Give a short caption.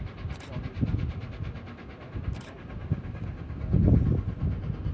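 Steam locomotive 60163 Tornado, a three-cylinder LNER Peppercorn A1 Pacific, approaching with a train.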